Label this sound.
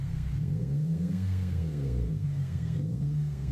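car exhaust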